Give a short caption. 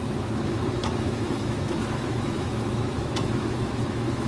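A wooden spatula stirring food in a thick sauce simmering in a stone-coated nonstick wok, over a steady low hum. A few sharp clicks of the spatula against the pan come at intervals.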